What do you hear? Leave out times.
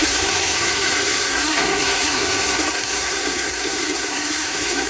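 Electric arc welding on the inside of a large steel pipe joint, filling a wide gap in the seam.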